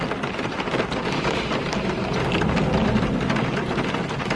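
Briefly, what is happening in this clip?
Rain falling on a car's roof and windows, heard from inside the car: a dense, steady patter of many small drops.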